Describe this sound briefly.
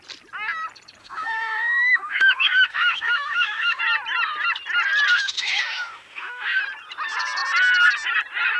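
A flock of birds calling in many short, overlapping honking calls.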